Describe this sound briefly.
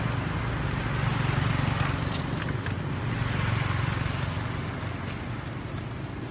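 Road traffic noise: a steady low rumble of vehicles going by, swelling and easing a few times.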